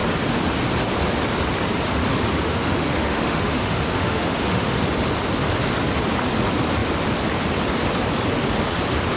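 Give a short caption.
Mountain stream rushing and splashing in white water over and around large boulders: a steady, unbroken rush.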